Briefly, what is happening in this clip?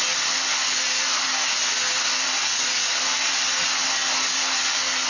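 A 7-inch angle grinder with a sanding disc on a backing pad running steadily against the hardened steel face of an anvil, a continuous high-pitched grinding that takes metal off to flatten the sagging face.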